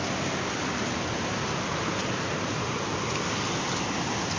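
The Torsa river in flood, its fast, high, muddy water rushing past the bank as a steady, even noise.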